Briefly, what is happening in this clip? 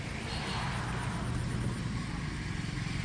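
Motor vehicles passing by, each one swelling and fading away.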